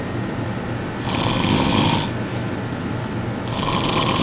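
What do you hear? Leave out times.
A man snoring in his sleep.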